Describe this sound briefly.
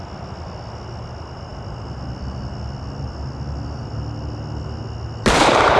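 SIG P220 .45 ACP semi-automatic pistol firing seven single shots.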